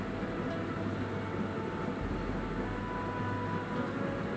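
Shallow river current flowing over stones: a steady rushing noise with a low rumble underneath.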